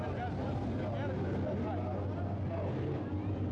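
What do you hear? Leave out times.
Race car engines running at a steady pitch, a constant low drone, with people talking nearby over it.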